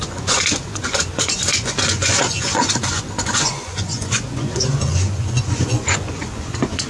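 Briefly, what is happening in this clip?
Irregular metallic clinks and knocks of hand tools and the metal parts of a small two-stroke weed eater engine being handled and worked on with a screwdriver during a tear-down.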